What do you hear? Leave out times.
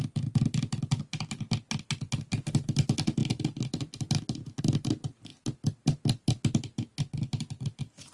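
Fingers scratching and tapping quickly over the bumpy resin drills of a finished diamond painting.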